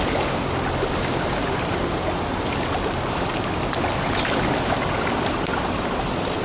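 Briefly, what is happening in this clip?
Steady wash of rain and flowing river water, with a handful of sharp ticks scattered through it.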